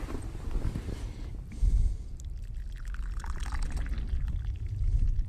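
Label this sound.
pouring water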